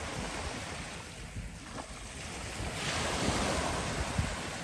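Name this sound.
waves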